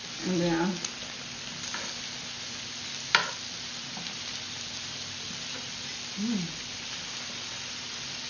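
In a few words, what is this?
sizzling food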